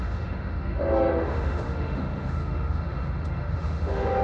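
Locomotive air horn sounding two chord blasts, the first about a second in and lasting about a second, the second starting near the end, over a steady low rumble.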